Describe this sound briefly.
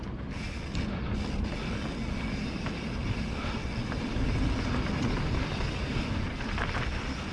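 Mountain bike rolling fast down a dirt singletrack, heard through a GoPro camera riding with the bike: a steady rumble of wind on the microphone and tyres on dirt, with sharp knocks and rattles from the bike over bumps.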